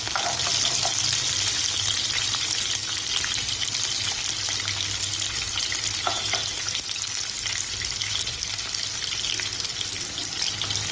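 Chopped onions sizzling in hot oil in a nonstick kadai with chana and urad dal, stirred with a wooden spatula: a steady frying hiss with scattered small crackles.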